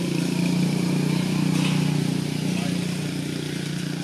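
A steady low engine hum that swells slightly about half a second in.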